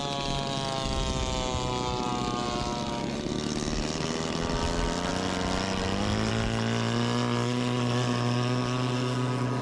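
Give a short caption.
Radio-controlled scale model airplane's gas engine and propeller running.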